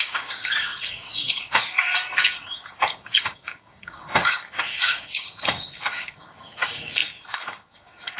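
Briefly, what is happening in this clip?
Hands mixing and scooping rice and curry on stainless steel plates: scattered small clinks and scrapes against the metal.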